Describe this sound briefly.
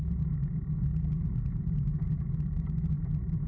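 Steady low rumble of wind buffeting and tyre noise from a camera mounted on a road bicycle riding along asphalt.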